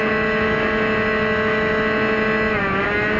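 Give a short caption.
RC model plane's motors and propellers running at a steady high whine, with air rushing over the microphone.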